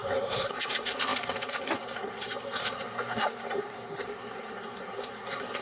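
Light clicks and taps of a small metal screw being handled, with one sharp click about two seconds in, then only faint low sound.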